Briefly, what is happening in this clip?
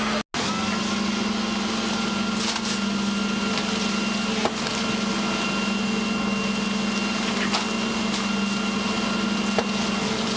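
Rotary-type garbage truck running its compaction cycle: a steady engine and hydraulic drone as the rotating plate sweeps bags of waste into the body, with occasional knocks and crunches from the waste.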